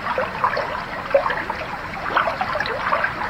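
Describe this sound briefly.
Shallow forest creek full of spring snowmelt, burbling over stones and pebbles, heard close up at water level. It is a faint, steady rush of running water, dotted all through with small quick bubbling plinks and splashes.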